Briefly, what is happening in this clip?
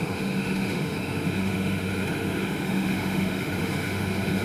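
Kubota DC70 combine harvester's diesel engine running steadily under way, a continuous low drone without change in pace.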